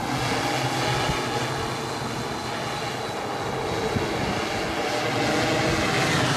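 Electric multirotor (MikroKopter OktoKopter XL with eight motors and propellers) hovering: a steady whir of spinning props, with the pitch gliding near the end as the motor speeds change.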